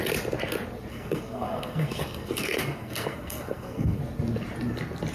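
A cat crunching dry kibble from a ceramic bowl: faint, irregular crunches and sharp clicks as it chews.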